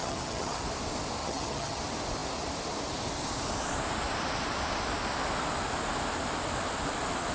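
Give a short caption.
Revson Fountain's ring of water jets splashing into its pool: a dense, steady rush of falling water. The high hiss shifts several times as the jets change.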